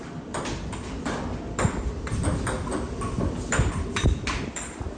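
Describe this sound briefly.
Table tennis rally: the hollow plastic ball clicking off rubber paddles and the table top in an irregular run of sharp ticks.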